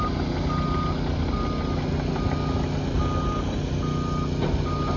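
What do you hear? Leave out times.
Volvo EC60E compact excavator's diesel engine running steadily.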